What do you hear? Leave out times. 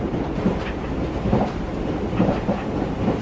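JR 381 series electric multiple unit running at speed, heard from inside the passenger car: a steady rumble of running noise, with frequent clicks from the wheels passing over the rails.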